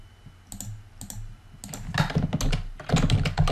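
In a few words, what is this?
computer keyboard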